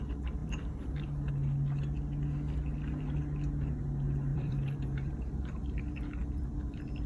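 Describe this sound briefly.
A person chewing pizza: soft, wet mouth clicks, over a steady low hum.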